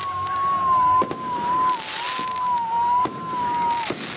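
Fireworks going off: a single whistle near 1 kHz holds for about four seconds, wavering slightly, then stops abruptly. Over it come several sharp bangs and two hissing bursts from the shells.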